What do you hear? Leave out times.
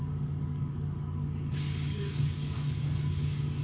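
MAN Lion's City city bus's diesel engine idling steadily.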